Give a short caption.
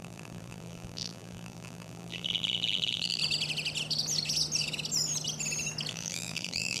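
Redwing singing.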